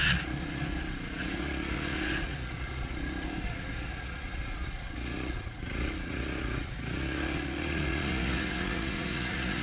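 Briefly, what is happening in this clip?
Dirt bike engine running along a trail, the throttle opening and closing so the engine note keeps rising and falling.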